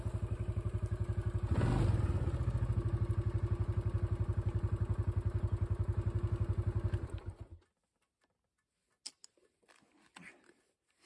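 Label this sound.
ATV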